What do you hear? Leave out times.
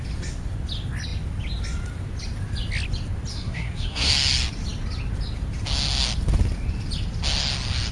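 Crows calling: about eight short, harsh caws at irregular intervals, with faint chirps of small birds between them.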